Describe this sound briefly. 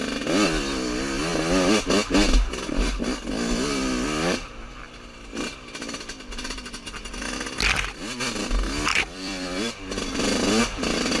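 Yamaha YZ125's single-cylinder two-stroke engine revving up and down again and again as the bike is ridden over rough trail.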